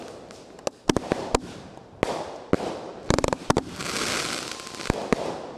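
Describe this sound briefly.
Fireworks display: aerial shells bursting in a rapid, irregular string of sharp bangs, with stretches of hiss between them.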